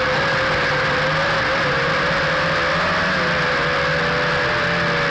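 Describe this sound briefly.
Nine Eagles Galaxy Visitor 6 quadcopter's electric motors and propellers whining steadily, heard loud through its own onboard camera microphone.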